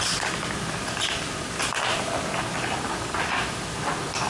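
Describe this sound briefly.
Thin clear plastic protective film being peeled off the back of a smartphone and crinkling in the hand.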